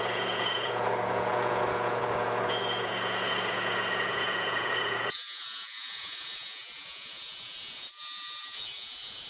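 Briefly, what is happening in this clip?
Milling machine cutting aluminium: a steady spindle and motor hum with several fixed tones and a high cutting whine.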